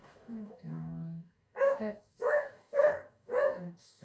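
A dog whines briefly, then barks four times in quick, even succession.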